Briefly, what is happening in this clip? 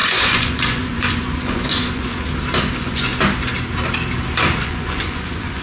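Light, irregular clicks, taps and plastic rattles of cable connectors being unplugged and the cassette mechanism being handled inside the open chassis of a Philips DCC900 deck, with a few louder knocks scattered through.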